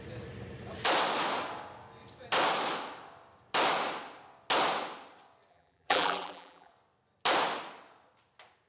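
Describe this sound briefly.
Handgun shots in an indoor range with concrete-block walls, each sharp crack ringing off the walls. About fifteen shots come in strings.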